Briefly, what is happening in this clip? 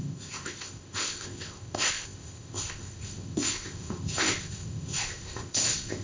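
Soft, irregular footsteps and rustles of a handheld phone being carried, over a faint steady hum.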